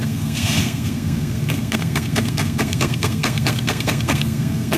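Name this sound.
felting needle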